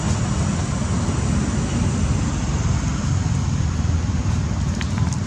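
Wind rumbling on the microphone over a steady high outdoor hiss, with a few faint clicks.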